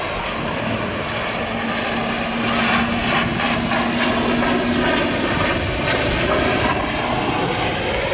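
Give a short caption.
Yamaha 100 hp two-stroke outboard pushing a rigid inflatable boat at planing speed, running steadily with water rushing off the hull.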